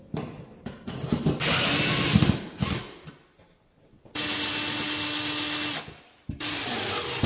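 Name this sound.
cordless drill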